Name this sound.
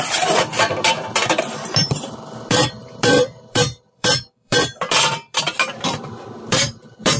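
hammer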